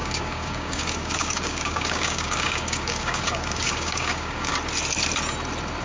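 Belts of linked machine-gun cartridges clinking and rattling as they are handled and fed into a weapon station, with many small irregular metallic clicks over a steady low hum.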